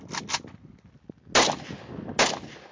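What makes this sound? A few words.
rifle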